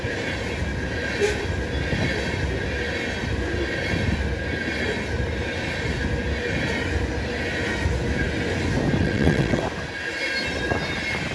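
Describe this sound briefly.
Freight train of crude-oil tank cars rolling past: steel wheels on the rail with a steady squeal and a regular clickety-clack of wheels crossing rail joints.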